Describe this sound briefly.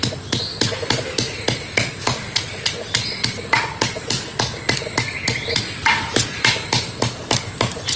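Wooden pestle pounding red chillies and garlic in a wooden mortar.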